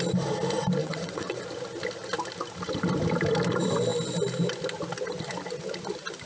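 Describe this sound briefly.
Scuba diver breathing through a regulator underwater.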